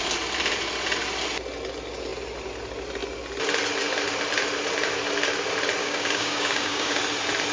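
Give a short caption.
Roborock Saros Z70 robot vacuum with a robotic arm running: a steady mechanical whir from its motors, with faint regular clicking, as the arm carries a sock and drops it into a box.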